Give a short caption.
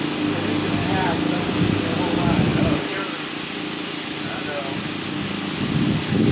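A steady engine hum runs throughout.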